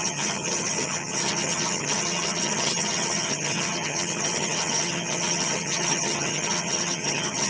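Steady low mechanical hum with an even hiss behind it, unchanging throughout, with no distinct knocks or clicks.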